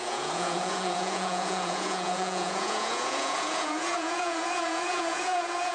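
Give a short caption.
Blendtec blender running at high speed with a jar of water, its motor and spinning blade making a steady whine.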